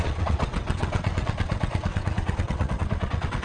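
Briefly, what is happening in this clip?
Engine of a loaded three-wheeled công nông sand truck chugging steadily as the truck pulls away and drives past.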